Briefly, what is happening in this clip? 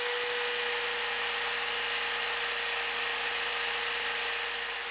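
Corded electric jigsaw cutting a pine board, running steadily.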